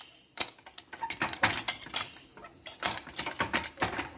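A pressure cooker being opened after cooking: its whistle weight and lid are handled, giving a series of irregular metal clicks and clinks.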